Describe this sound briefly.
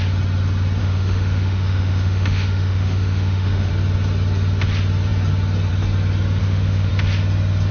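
Cab noise inside a 1977 Airstream Argosy motorhome at steady cruising speed: an even engine drone under road noise.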